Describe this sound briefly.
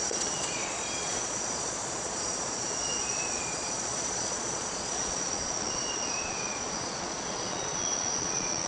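Steady high-pitched insect drone.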